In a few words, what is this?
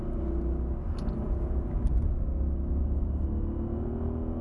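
car engine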